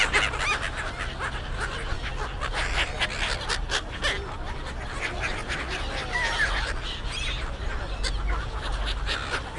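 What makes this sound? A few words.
gulls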